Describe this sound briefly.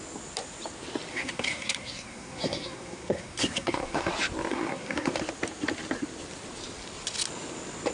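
Cucumbers being handled and trimmed with a knife: irregular sharp clicks and taps of the blade and the cucumbers knocking about. There is also rustling as cucumbers are taken from a plastic bucket.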